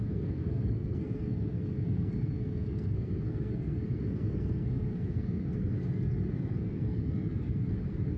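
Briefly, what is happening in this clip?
Steady cabin noise inside a Boeing 787 Dreamliner on approach to landing: a constant low roar of engines and airflow, with a few faint steady tones above it.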